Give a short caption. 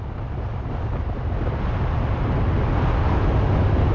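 Alfa Romeo Spider driving, heard from an onboard camera.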